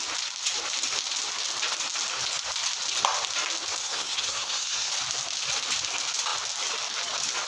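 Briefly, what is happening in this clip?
Heavy rain mixed with hail pelting a tiled rooftop terrace and its metal railings, a steady dense patter.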